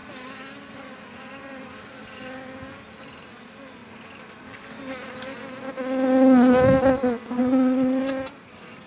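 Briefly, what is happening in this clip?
Honey bees buzzing at their comb, many wings droning together as a steady hum.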